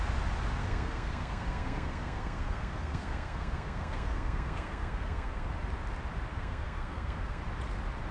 Quai du Commerce, France - Lyon Vaise Stade boucaud
Lyon Vaise, stade Boucaud, nuit tombée, rumeur de la ville et quelques footballeur - Zoom H6, micros internes.